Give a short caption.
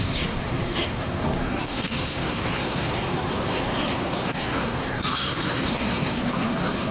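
Small crystal stones (malachite, apatite and rose quartz) jiggled together in the hands, clicking lightly against each other in several short bursts. A faint steady hiss runs underneath.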